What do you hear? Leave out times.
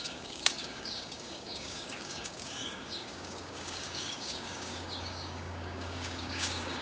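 Small birds chirping in the background of a quiet yard.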